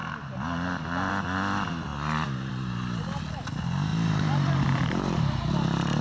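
Enduro motorcycle engine heard from the rider's helmet while riding, its revs rising and falling with the throttle; it gets louder from about two-thirds of the way in.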